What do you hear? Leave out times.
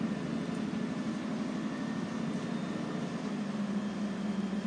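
Scania N113CRB bus's rear-mounted diesel engine running under way, heard from inside the passenger cabin with road noise.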